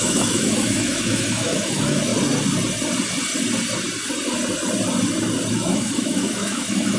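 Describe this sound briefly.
Felt-tip marker writing on a whiteboard over a steady background hiss and low rumble.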